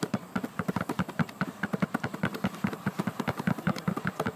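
Two balls, one of them a basketball, dribbled hard and fast at the same time on concrete: a quick, uneven patter of bounces, many a second.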